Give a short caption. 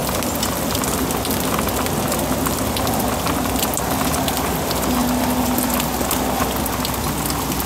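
Freezing rain pattering faintly, a steady run of fine ticks on icy surfaces.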